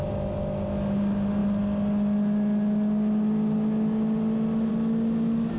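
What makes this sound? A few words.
race car engine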